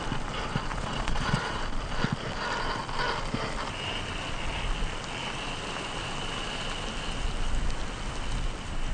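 Traxxas TRX-4 Sport RC crawler with a HobbyWing XeRun sensored brushless motor driving over a wet, stony trail: tyres crunching and knocking on stones and grit. A steady high motor whine comes in about three and a half seconds in.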